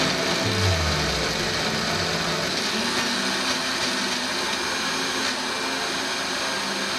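Countertop blender switching on and running steadily, blending strawberries into ground almonds and cashews.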